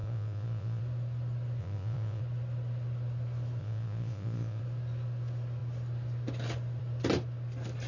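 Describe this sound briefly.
A steady low mechanical hum.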